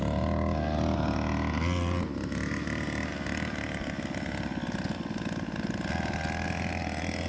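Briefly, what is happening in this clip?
Small 49cc mini bike engine running and revving up and down, its pitch rising and falling again and again.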